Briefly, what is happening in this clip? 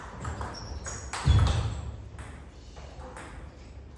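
Table tennis rallies: the ball ticking sharply off rubber bats and bouncing on the table in quick runs of strokes.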